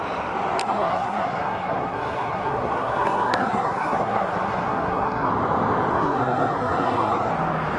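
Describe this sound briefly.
Steady rushing noise of road traffic on the highway, gently rising and falling, with a few small clicks.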